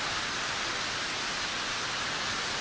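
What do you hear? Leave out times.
Steady rain, a continuous even hiss.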